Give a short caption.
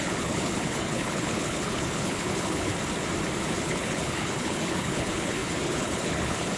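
Steady, even rush of a waterfall: falling water pouring and splashing without a break.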